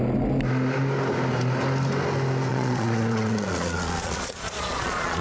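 John Deere Gator 825i utility vehicle's engine running under load, its pitch sagging slowly, dropping off about four seconds in, then revving up again near the end. A rough rushing noise of the tyres working through the creek runs under it.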